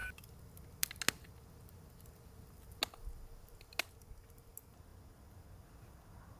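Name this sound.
clicks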